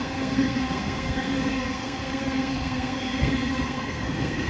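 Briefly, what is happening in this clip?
Coal hopper wagons of a freight train rolling past close by: continuous steel wheel-on-rail noise carrying several steady ringing tones, with occasional clicks as wheels cross rail joints.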